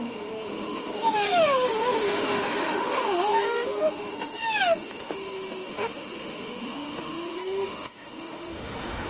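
Harbor Freight rotary tool with a small cut-off wheel cutting a thin ABS plastic front lip spoiler. Its high whine repeatedly dips and recovers in pitch as the wheel works through the plastic.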